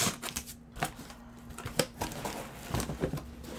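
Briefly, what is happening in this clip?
Cardboard shipping case being opened and handled.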